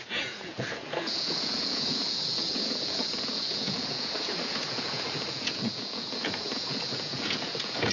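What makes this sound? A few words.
boat deck knocks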